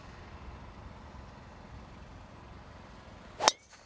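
A driver strikes a golf ball off the tee with one sharp crack about three and a half seconds in, over a steady low background rumble.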